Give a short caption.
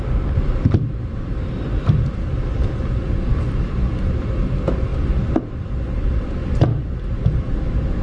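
Steady low rumble, with scattered clicks and rustles of battery-charger cables and a plug being handled.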